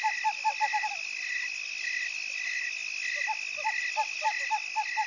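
Night-time nature ambience: a steady high insect drone and a slower pulsing insect call, with two runs of short repeated animal calls, about four a second and quickening, near the start and again from about three and a half seconds in.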